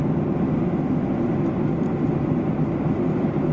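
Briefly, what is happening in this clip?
Steady cabin noise inside a Boeing 737-800 in flight: the even roar of its CFM56 turbofan engines and the airflow over the fuselage.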